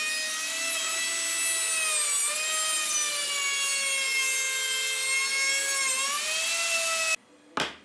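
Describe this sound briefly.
Electric plunge router running at full speed with a high, steady whine while routing a wooden frame.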